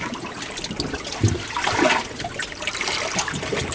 Kraljevica, Ostro, seeside
Little see cave. mic inside the cave.
recording setup: M/S technique (Sony ECM-MS907 stereo condenser mic. via Sony MD@44100KHZ 16Bit)